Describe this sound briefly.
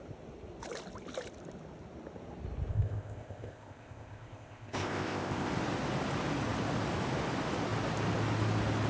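Rushing mountain stream.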